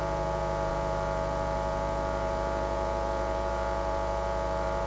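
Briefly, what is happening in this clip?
Steady electrical mains hum and buzz in the audio feed, a stack of unchanging tones with a slow waver low down.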